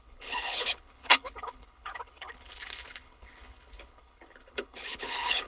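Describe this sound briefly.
Cordless drill-driver driving screws in short bursts.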